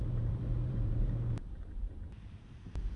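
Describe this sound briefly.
Road noise inside a moving car: a steady low drone of engine and tyres at speed.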